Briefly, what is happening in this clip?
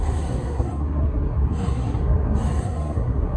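A steady low rumble of a library ambience bed.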